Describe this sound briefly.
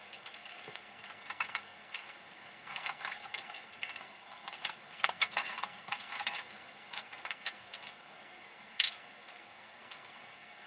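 Light clicks and rattles of wires and small metal and plastic parts being handled in an opened fluorescent light fixture, in irregular clusters.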